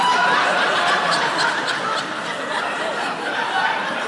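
A group of people laughing and chuckling, steady throughout.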